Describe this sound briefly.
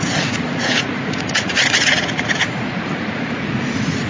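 Wooden knife rubbed back and forth against a gritty cinder block wall, a run of scraping strokes as the wood is ground down smooth.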